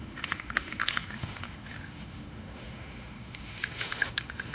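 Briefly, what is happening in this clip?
Aerosol spray paint can being handled and used.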